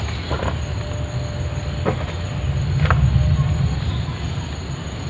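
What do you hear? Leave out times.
Crickets chirring in a steady high drone, with a few faint clicks scattered through it.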